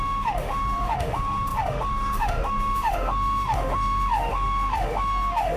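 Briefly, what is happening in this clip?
Emergency vehicle siren sounding two tones at once.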